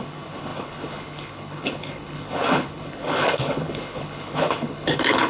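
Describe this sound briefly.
A few short clicks, clinks and scrapes of fly-tying tools being handled at the vise.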